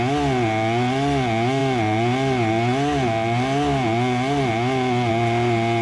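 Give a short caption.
Stihl 088 chainsaw's large two-stroke engine running hard, driving a longtail propeller that churns and sprays water in a tank, on its first test run.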